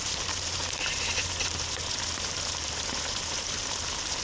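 Stainless steel roaster of meat, broth and vegetables simmering over an open wood fire: a steady sizzle, with a few sharp crackles about one and two seconds in.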